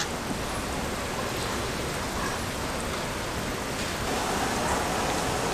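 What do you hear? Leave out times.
Hot oil sizzling steadily as battered street food deep-fries.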